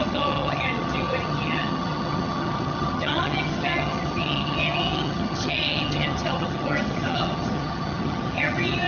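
Indistinct talking in bursts over a steady low machine hum, with a faint steady whine running through it.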